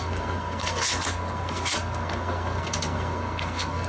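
Scissor blade scraped along the edge of a cardboard petal to curl it: a handful of short, sharp scraping strokes, roughly one a second, over a steady low electrical hum.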